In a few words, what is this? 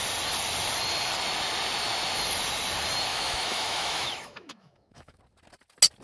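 power saw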